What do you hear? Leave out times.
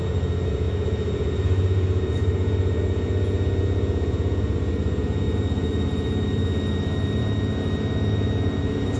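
Dennis Trident double-decker bus's turbocharged diesel engine pulling, heard from inside the saloon, with a steady high turbo whine over the engine's rumble.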